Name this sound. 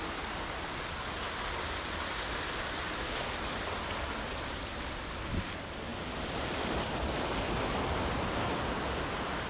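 ocean surf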